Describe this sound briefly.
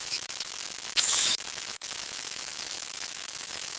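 Steady static-like hiss, strongest in the high end, broken by a few brief crackles.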